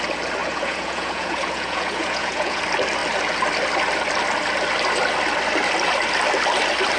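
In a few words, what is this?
running water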